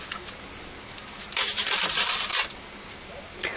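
A brief cluster of sharp clicks and rattles, starting about one and a half seconds in and lasting about a second: small craft items being handled and set down on a tabletop.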